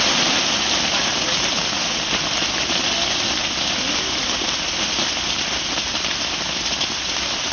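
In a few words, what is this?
rain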